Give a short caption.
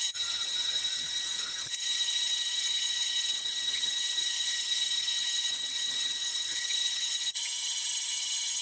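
Grizzly jointer-planer running with a steady high-pitched whine of several tones.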